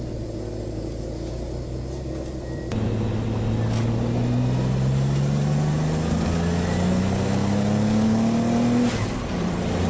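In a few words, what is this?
car engine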